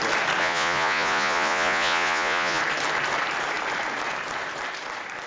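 Audience applauding, the clapping fading away over the last couple of seconds.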